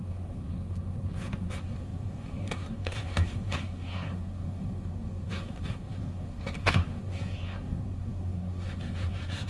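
Chef's knife slicing down through an onion onto a plastic cutting board: about a dozen irregular cutting taps, the loudest a little after halfway. A steady low hum sits underneath.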